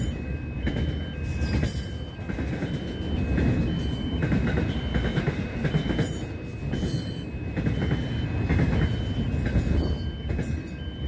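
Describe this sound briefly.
Container freight train passing close by at speed: a continuous rumble of wagons with repeated wheel clacks over the rail joints. A faint high beeping tone repeats underneath.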